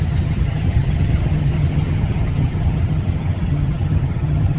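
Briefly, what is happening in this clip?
Steady low rumble of a car's cabin while driving slowly, the road and engine noise heard from inside.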